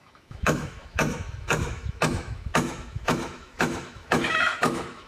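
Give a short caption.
Hammer driving nails into a wooden roof frame.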